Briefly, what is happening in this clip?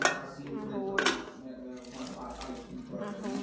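Metal pot lids and dishes clinking a few times sharply as foil-covered pots of food are uncovered, with people talking in the background.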